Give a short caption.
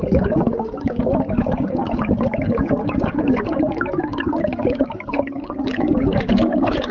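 Scuba regulator breathing heard underwater: a short hiss on each inhale.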